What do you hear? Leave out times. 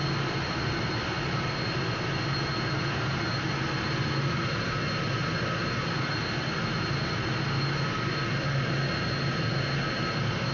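Ship's engine-room machinery running with a steady, loud drone: a low hum under a constant high-pitched whine.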